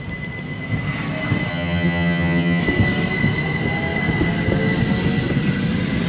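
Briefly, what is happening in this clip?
Rhaetian Railway ABe 8/12 Allegra electric multiple unit rolling past and gathering speed: a steady high whine.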